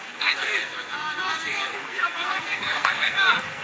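Several high-pitched children's voices calling and shouting across a football pitch, overlapping and fairly distant.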